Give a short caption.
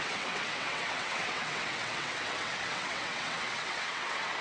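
Tokaido Shinkansen N700-series bullet train passing at high speed.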